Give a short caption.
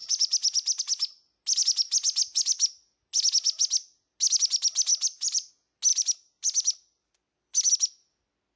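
Baby green-cheeked conures, three to four weeks old, giving begging calls to be fed.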